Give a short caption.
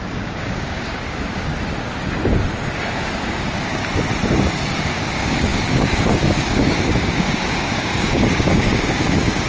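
Wind buffeting the microphone in irregular gusts over the steady wash of breaking surf.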